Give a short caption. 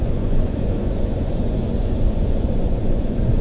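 Steady low road and engine rumble inside a moving car's cabin at road speed.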